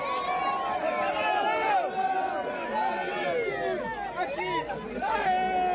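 A crowd of people talking and calling out over one another, many voices overlapping with no single one standing out.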